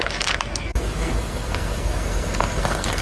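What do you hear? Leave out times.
Car tyre slowly rolling over and crushing plastic cups and bottles filled with liquid and water beads: plastic crackling and popping.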